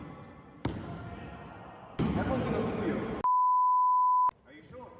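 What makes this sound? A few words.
censor bleep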